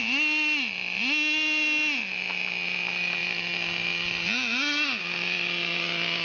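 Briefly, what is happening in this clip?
A Traxxas T-Maxx RC monster truck's small nitro glow engine runs with a high whine, revving up and down in repeated throttle bursts.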